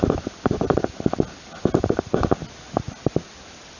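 Handling noise from a body-worn action camera: irregular dull knocks and rubbing as its housing bumps against clothing and a bag, in quick clusters that stop a little before the end.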